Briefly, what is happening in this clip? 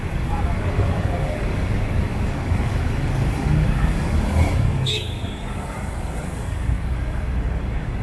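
Street traffic: cars and vans passing with a steady low engine and tyre rumble, and voices of passersby.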